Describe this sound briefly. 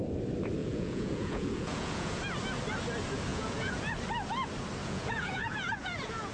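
Strong wind buffeting the microphone in a steady, rumbling rush.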